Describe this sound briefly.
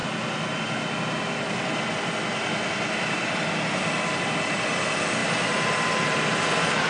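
Knuckle-boom grapple truck's engine running steadily to drive the crane's hydraulics.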